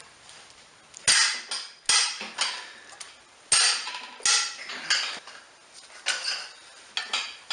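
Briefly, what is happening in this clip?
Ratchet wrench clicking and metal snapping as the cylinder head bolts of a Ford Duratec 2.3 four-cylinder engine are loosened: irregular sharp snaps with lighter ticks between them.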